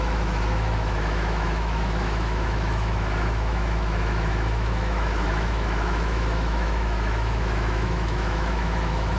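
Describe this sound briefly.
Off-road jeep's engine running with a heavy, steady low rumble as the jeep drives along a rough forest track, the engine note rising and falling a little from moment to moment.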